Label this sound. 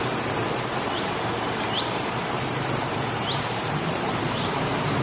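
insects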